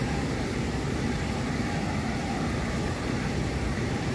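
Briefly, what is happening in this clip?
Freight train rolling past at speed: a steady rumble and rush of wheels on the rails.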